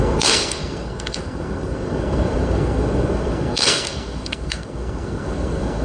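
Webley Mk6 CO2 air pistol firing .177 pellets: two sharp cracks about three and a half seconds apart, each followed roughly a second later by a much fainter click.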